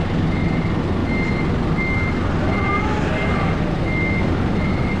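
Forklift's back-up alarm beeping, one high tone repeating a little more than once a second, over the forklift's engine running.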